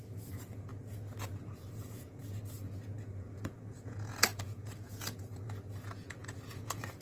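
Small cardboard knife box being handled and opened: paperboard scraping and rubbing with scattered clicks, and one sharp snap about four seconds in, over a steady low hum.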